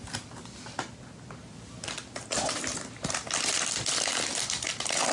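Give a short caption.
A few faint scattered clicks and taps.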